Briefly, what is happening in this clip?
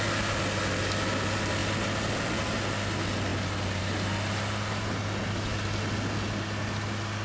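New Holland T7040 tractor's six-cylinder diesel engine running steadily under load while pulling a reversible plough.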